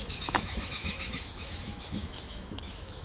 Harp Meadow Ln, Colchester, UK - An hour in the life of a bird-feeder 2019.
In my parents garden in Colchester it is full of wildlife, include great tits, blue tits, house sparrows, wood pigeons and doves, also the odd squirrel or two. In this recording I recorded early morning for about an hour, listening from inside recording over 100m of microphone cable. Had a few interesting sounds around the mic!